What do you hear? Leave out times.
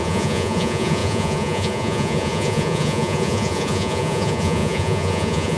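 Kitchen tap running into the sink while small chillies are rinsed under the stream.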